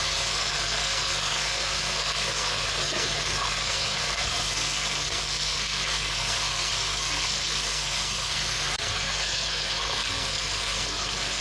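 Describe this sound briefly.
Beef pieces frying in hot oil in a kazan: a steady sizzle as the meat is stirred with a spatula, with a few short sharp clicks.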